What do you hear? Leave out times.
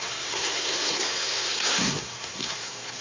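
Cloth snake bag rustling as its knot is worked loose by hand, with a few short, sharper rustles.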